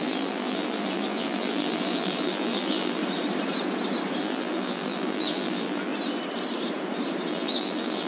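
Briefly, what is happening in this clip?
Outdoor park ambience.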